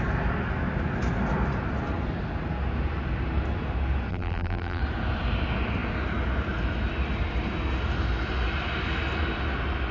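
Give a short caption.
Jet airliner departing under takeoff power.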